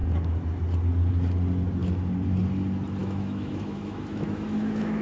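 Footsteps on a gravel trail, over a steady low drone from a distant engine with a faint pitch that drifts slowly.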